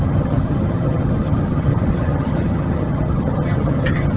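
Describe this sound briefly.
Steady low hum with a faint hiss: classroom room tone.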